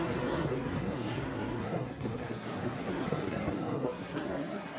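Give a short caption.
Steady rumbling outdoor noise with indistinct voices mixed in.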